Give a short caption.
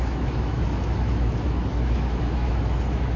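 Steady city street traffic: the engines and tyres of passing cars, with a deep low hum.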